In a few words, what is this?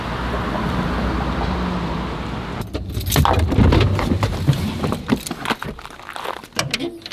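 pickup truck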